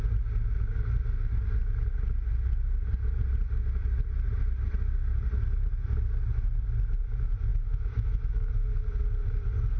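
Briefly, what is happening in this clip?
A lowered Mk3 Volkswagen Golf driving steadily, heard from a camera mounted outside low by the front wheel: a heavy low wind buffeting on the microphone, which comes from the car's roof racks, over tyre and road noise and the engine running.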